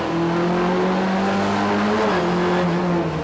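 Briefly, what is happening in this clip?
Simca rally car's engine heard from inside the cabin, revving hard at speed, its pitch climbing and dropping again and again with brief lifts off the throttle.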